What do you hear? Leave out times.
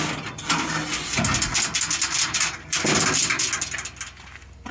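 Heavy log scraping and sliding across a steel trailer bed.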